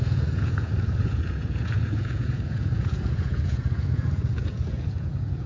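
A motor vehicle engine running with a low, steady rumble.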